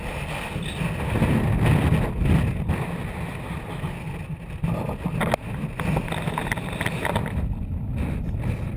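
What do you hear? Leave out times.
Gale-force wind gusts buffeting the camera's microphone: a loud, low, noisy rush that swells and dips with each gust.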